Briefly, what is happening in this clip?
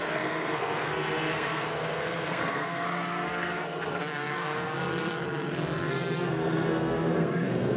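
A pack of small racing motorcycles revving up and down through the corners, several engines overlapping, their pitch rising and falling as they brake and accelerate.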